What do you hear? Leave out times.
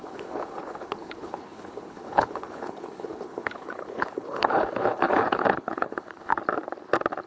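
Stream water heard through an underwater camera.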